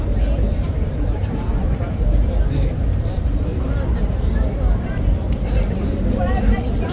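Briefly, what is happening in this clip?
Background chatter of passers-by's voices over a low traffic rumble.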